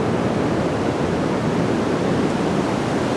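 Steady, even rushing outdoor background noise with no distinct events, heard through a hand-held clip-on microphone.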